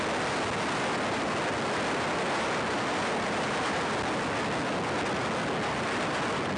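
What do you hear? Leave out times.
Heavy wind rushing over the microphone of a Honda CBR600RR sportbike riding at road speed, steady and loud.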